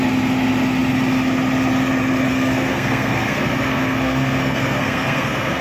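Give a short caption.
Shantui SD16 crawler bulldozer's diesel engine running steadily as the machine pushes brush and soil with its blade.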